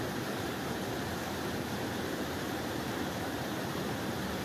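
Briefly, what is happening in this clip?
Mountain stream and small waterfall rushing steadily over rocks, water tumbling and splashing between boulders.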